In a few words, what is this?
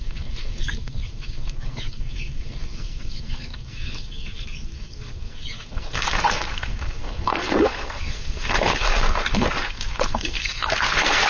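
water splashing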